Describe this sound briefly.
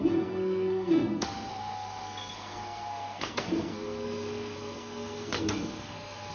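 Drive motors of a CNC gantry hot melt glue spraying machine whining as the spray head travels over the table, the tone stepping and gliding as the moves change.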